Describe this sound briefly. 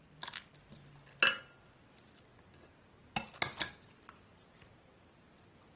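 A knife cutting through frozen slime in a glass bowl, its blade clinking and scraping on the glass. A quick run of clicks comes first.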